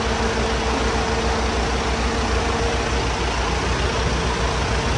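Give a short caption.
Hino Dutro truck's diesel engine idling steadily with a low, even pulse, with its air conditioning switched on.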